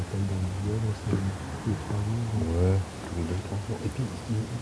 France, Calce, waiting for the Eagle Owl - Waiting for the Eagle Owl
With a group of bird watchers at nightfall, waiting for the eagle owl to hoot.